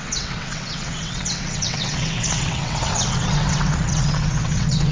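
Birds chirping in quick falling notes, several a second, over the low steady hum of a small hatchback's engine as the car rolls slowly in to park on gravel.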